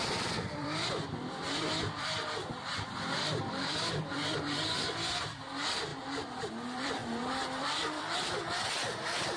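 Turbocharged Toyota Supra Mk4 straight-six held at high revs during a burnout, the revs rising and falling over and over, with the rear tyres spinning and squealing.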